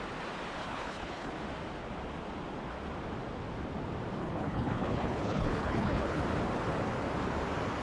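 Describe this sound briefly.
Sea waves breaking and washing up the beach.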